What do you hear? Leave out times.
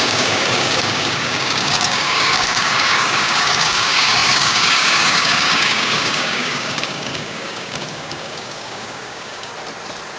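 00 gauge model train, a Stanier 8F locomotive hauling car-carrier wagons, running along the track with a steady rushing rattle of wheels and motor.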